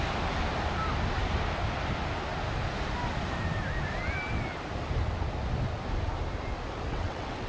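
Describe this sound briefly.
Sea surf washing onto the beach in a steady, continuous rush, with strong wind buffeting the microphone.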